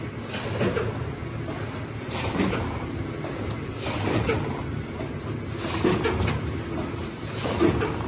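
Multihead weigher and tub-filling line running: a steady mechanical hum, with a rattling clatter roughly every two seconds as each weighed dose of snacks drops through the funnels into the plastic tubs.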